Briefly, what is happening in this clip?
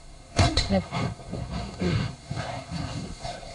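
A bow shot at a black bear.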